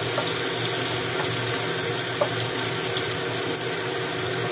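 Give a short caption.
Sliced mushrooms sizzling in hot oil in a wok.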